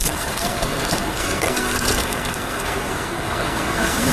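Steady background noise of a large shop hall, with a few short clicks and knocks, the loudest about one and a half seconds in.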